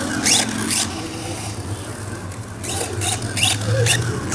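Kyosho Ultima Pro XL RC buggy with a brushless motor running over grass: short bursts of high-pitched motor and tyre noise in quick clusters as the throttle is blipped, over a steady low hum.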